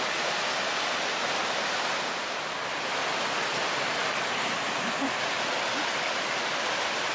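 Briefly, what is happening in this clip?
Small woodland waterfall and stream rushing over rocks.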